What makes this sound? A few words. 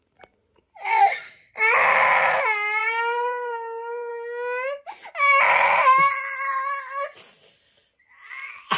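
child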